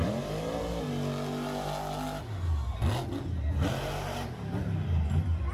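Monster truck engine revving hard, climbing in pitch and holding at high revs. About halfway it gives way to a couple of loud, noisy surges as the truck runs over the crushed cars, then revs up again near the end.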